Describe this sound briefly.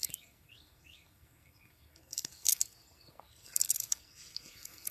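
Mostly quiet, with scattered faint crackles and rustles from a cast net being handled and picked over on dry ground. Faint bird chirps can be heard now and then.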